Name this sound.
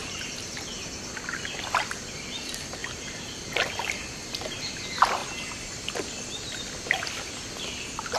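water lapping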